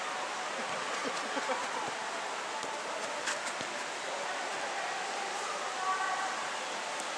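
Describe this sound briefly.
Indoor football game: a steady rushing hall noise with players' voices calling out here and there, and a few short knocks of the ball being kicked.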